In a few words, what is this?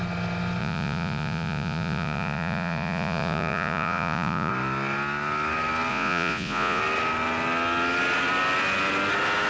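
motorcycle engine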